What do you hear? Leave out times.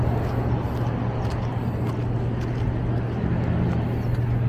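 Steady low rumble of road traffic.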